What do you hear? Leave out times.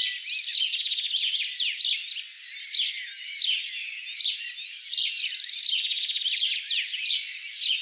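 Chorus of small birds chirping and calling over one another in quick, high-pitched notes, with no low sounds beneath them.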